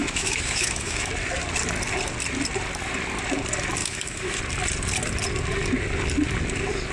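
Wind rumbling on the microphone of a phone filming from a slowly moving vehicle, with tyre and road noise on paving underneath.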